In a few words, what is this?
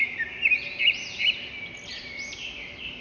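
birds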